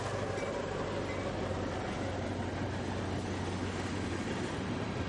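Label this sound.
freight train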